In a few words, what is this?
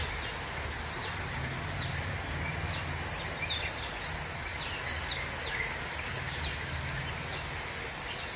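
pigeon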